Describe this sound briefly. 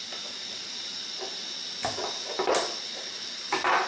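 Small lab items being handled on a table, a variable pipette and a glass screw-top jar.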